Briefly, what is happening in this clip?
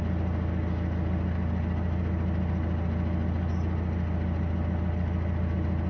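Narrowboat's inboard engine running steadily while under way, a constant low drone with a fine, even throb.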